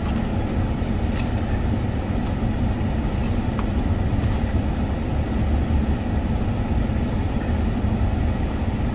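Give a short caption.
Steady low rumble of a car running while parked, heard inside the cabin.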